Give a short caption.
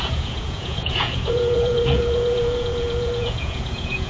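Telephone ringback tone playing through a phone's speaker.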